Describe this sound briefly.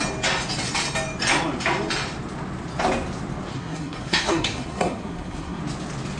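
Metal teppanyaki spatulas and a steel rice mould clanking, tapping and scraping on a steel griddle while fried rice is cooked, in sharp irregular clinks. A steady low hum runs underneath.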